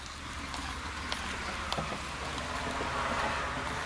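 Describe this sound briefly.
A car passing on the street.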